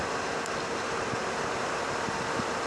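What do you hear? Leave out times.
Steady noise of a moving vehicle: a constant hum under even road and wind noise.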